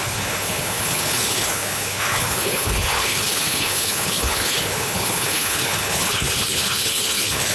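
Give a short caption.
Numatic Henry cylinder vacuum cleaner running steadily, its suction noise rising and falling as the dust brush attachment is worked over the carpet and furniture.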